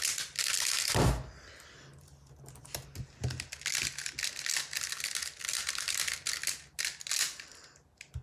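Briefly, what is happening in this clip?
Square-1 puzzle being turned fast.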